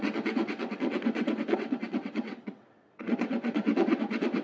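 Hand file rasping back and forth in a slot cut in a hardened Plastex plastic repair, in rapid short strokes. It stops briefly a little under three seconds in, then starts again.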